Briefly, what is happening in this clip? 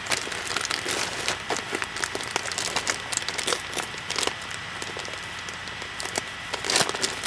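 Packaging crinkling and crackling in irregular bursts as it is pulled and torn open by hand without scissors.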